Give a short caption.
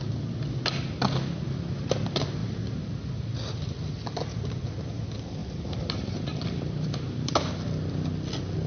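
Skateboard wheels rolling over concrete, a steady low rumble, with several sharp clacks of boards striking the ground scattered through it.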